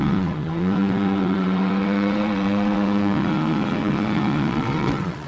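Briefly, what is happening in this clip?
Longboat outboard motor running under way.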